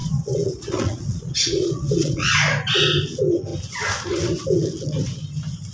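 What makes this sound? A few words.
pigeon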